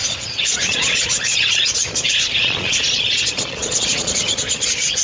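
A flock of cockatiels chirping and chattering together: a dense, steady run of many short, high calls.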